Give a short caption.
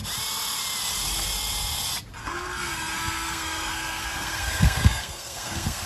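Radio-controlled hydraulic model excavator working: its electric pump whines in held steady tones that slide up in pitch as each movement starts and stop between moves, with a few low thumps as the bucket digs.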